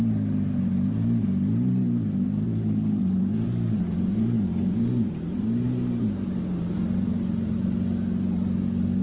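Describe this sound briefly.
Lamborghini Reventón's 6.5-litre V12 idling steadily, wavering a little in pitch.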